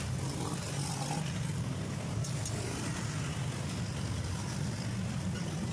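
Steady low rumble of vehicle and road noise, holding an even level with no rise or fall in pitch.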